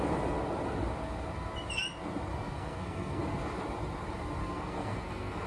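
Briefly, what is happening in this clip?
Meitetsu electric train running on the line, heard from the driver's cab: a motor whine rises slowly in pitch over the steady rumble of wheels on rail.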